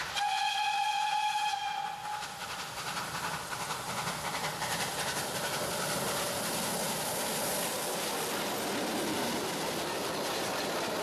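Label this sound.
steam train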